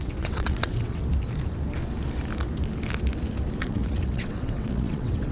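Cats chewing raw fish close up: irregular wet clicks, smacks and crunches, over a steady low background rumble.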